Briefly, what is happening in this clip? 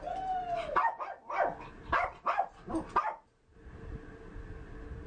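Dog barking in a quick run of short, sharp barks.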